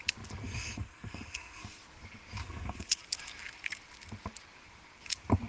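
A tree climber's gear and handling noise: scattered metal clicks and clinks of carabiners and rigging, rustling of rope and pine boughs, and a few dull knocks.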